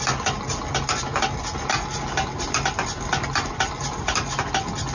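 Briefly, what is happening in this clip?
Märklin 4117/8 toy steam engine running with belt-driven drive models, making a steady rapid clicking.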